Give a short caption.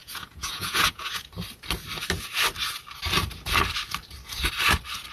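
Pages of a paper photobook being turned one after another, with irregular rustling swishes as each sheet flips over.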